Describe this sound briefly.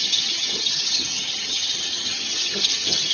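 Bathroom sink tap running steadily into the basin as the face is wetted before a shave, with a few faint ticks and splashes.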